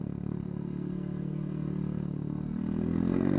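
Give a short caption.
KTM 690 Duke's single-cylinder engine under way, revving up hard in several bursts, with its pitch climbing through each one. Between bursts the engine winds back down off the throttle. In two of the bursts the pitch briefly drops and climbs again, as at a quick upshift.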